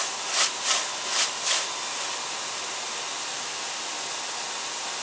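Tanned coyote hide drawn quickly back and forth over an upright metal breaking blade to soften it: about six scraping strokes at roughly three a second, stopping about one and a half seconds in and leaving a steady hiss.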